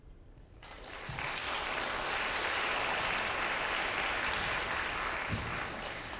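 Audience applauding. The applause starts about half a second in, holds steady, and fades near the end.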